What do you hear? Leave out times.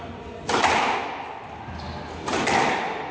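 Squash ball struck by racquets and smacking the court walls during a rally.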